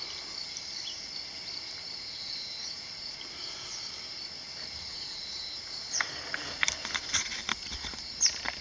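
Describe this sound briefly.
Steady high-pitched insect chorus with a pulsing trill.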